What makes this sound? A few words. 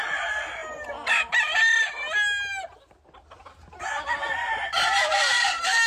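rooster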